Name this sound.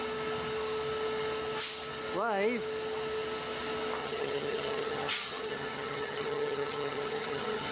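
steam locomotive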